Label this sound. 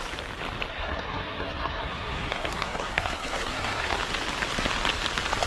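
rain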